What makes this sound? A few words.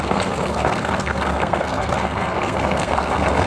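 boiling pot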